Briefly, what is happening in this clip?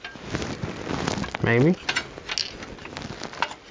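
Repeated clicks, taps and scrapes of a black cover being slid and pressed onto the sheet-metal chassis of a car radio head unit, as it is worked into place by hand.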